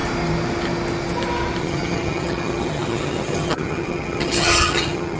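A spatula scraping and turning bread slices on a hot tawa. There is a sharp tap a little before the end and a short scrape near the end, over a steady low hum.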